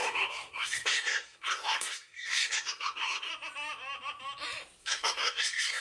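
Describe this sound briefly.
A toddler girl laughing hard, unstoppable giggles and belly laughs in long bouts with short breaks between them.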